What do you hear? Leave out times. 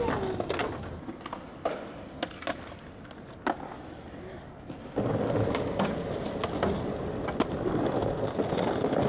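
Skateboard wheels rolling over concrete and pavement, broken by many sharp clacks of the board popping, landing and striking ledges, over several separate runs.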